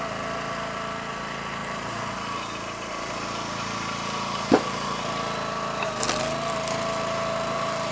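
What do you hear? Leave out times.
Small gas engine of a Split-Fire 3490 two-way hydraulic log splitter running steadily, with a higher tone that shifts in pitch now and then.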